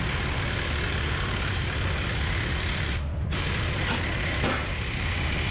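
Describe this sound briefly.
Steady workshop background noise: a continuous low, engine-like rumble with hiss over it.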